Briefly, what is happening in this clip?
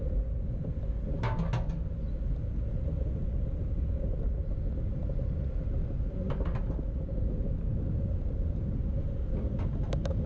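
Wind rumbling over the microphone of a camera riding along on a moving bicycle, with a few brief clusters of sharp clicks or rattles from the bike.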